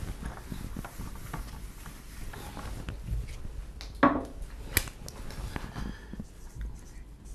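A whiteboard being wiped with a duster, a soft rubbing, then a sharp knock about three and a half seconds in and a click just after. A marker then starts squeaking faintly across the board.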